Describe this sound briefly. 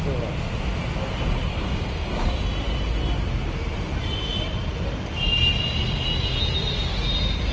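Outdoor urban ambience.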